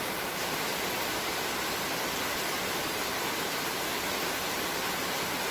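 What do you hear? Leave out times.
Heavy rain pouring steadily, an even rushing hiss of drops falling on trees and waterlogged ground.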